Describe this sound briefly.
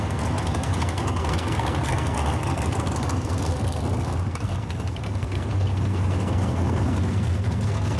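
Drag cars' engines idling loudly and steadily as they roll slowly through the pits, a deep, rapidly pulsing exhaust note.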